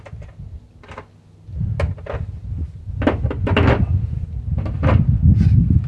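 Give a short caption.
Handling noise: a string of sharp clicks and knocks over low rumbling.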